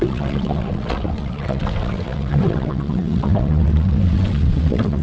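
Small fishing boat's motor idling as a steady low rumble, with wind on the microphone and a few faint clicks and knocks on deck.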